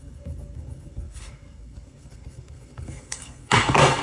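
Pen writing faintly on a paper budget sheet in a planner binder. Near the end comes a much louder rustle as the binder's pages are handled and turned.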